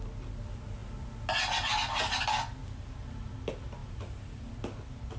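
Wire whisk wet with paint scratching across paper for about a second, starting about one and a half seconds in, with a few faint taps as it is dabbed down.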